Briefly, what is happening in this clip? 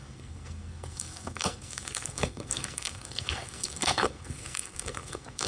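Glossy slime being kneaded, squeezed and folded by hand, giving irregular sticky pops and crackles.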